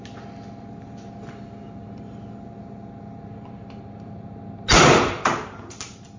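First Strike FSC less-lethal launcher, a blow-forward launcher running on high-pressure air, firing with a loud, sharp pneumatic crack about five seconds in. A second, weaker crack follows half a second later, then a few small clicks. The launcher went off twice, firing two rounds.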